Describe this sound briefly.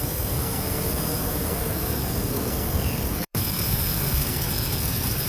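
Outdoor garden ambience.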